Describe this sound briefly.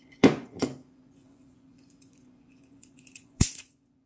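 Walnut shell cracking in a cast aluminium walnut cracker.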